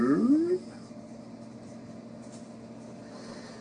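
A man's short wordless vocal sound, rising in pitch, in the first second. Then a low steady hum with faint scraping of a silicone spatula in a metal saucepan.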